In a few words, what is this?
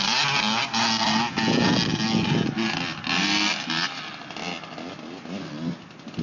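dirt bike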